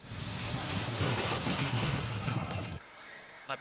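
A loud rumbling burst of noise lasting about three seconds, which cuts off suddenly.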